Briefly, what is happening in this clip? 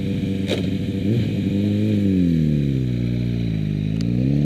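Suzuki Bandit motorcycle's inline-four engine running at low revs.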